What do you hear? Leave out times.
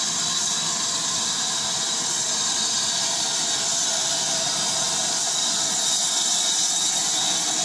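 BR Standard Class 7 'Britannia' steam locomotive hissing steadily as it pulls slowly off the turntable, steam escaping at its front end.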